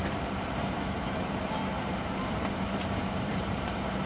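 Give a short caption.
Steady noise inside an airliner's cabin: an even rushing hiss from the ventilation with a steady low hum, broken by scattered light clicks and knocks.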